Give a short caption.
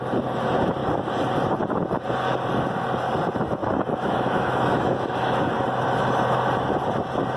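Farmall diesel tractor engine running steadily as it tows a baler along the road, mixed with wind rushing over the microphone.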